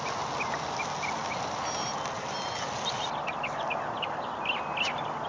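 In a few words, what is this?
frying food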